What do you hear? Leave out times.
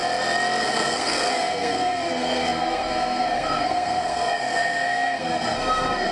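Open-wheel race car's engine running hard on track, heard from on board, its note rising and falling repeatedly as the car accelerates and slows through the corners, over a steady whine.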